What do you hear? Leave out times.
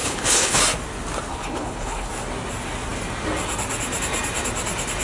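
Coloured pencil scratching on sketchbook paper.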